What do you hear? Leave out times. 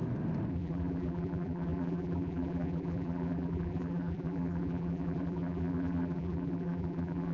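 Cabin noise of a Boeing 737 MAX 8 climbing out after takeoff: its CFM LEAP-1B engines and the airflow around the fuselage, heard from a window seat over the wing as a deep, even rumble.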